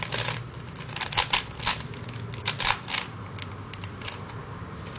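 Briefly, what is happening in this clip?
A 3x3 Rubik's Cube being turned by hand: runs of rapid plastic clicks and clacks as the layers snap round.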